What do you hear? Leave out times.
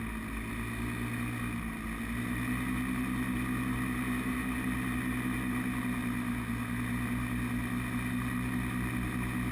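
Paramotor engine and propeller running at high throttle in flight.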